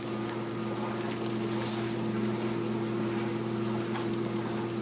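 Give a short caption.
Steady low hum, with a few faint taps and rustles from a small dog pouncing on a plush toy on a cloth couch.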